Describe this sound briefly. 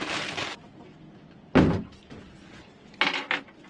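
Cardboard box and packing rustling as a battery is unpacked.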